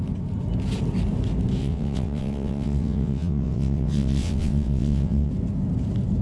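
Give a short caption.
Car driving, heard from inside the cabin: a steady low rumble of engine and road noise, with a few brief hissy swells.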